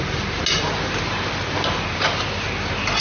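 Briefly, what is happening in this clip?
Baozi wrappers being hand-rolled with a small wooden rolling pin on a wooden work board: a few sharp clicks and light taps of the pin and utensils.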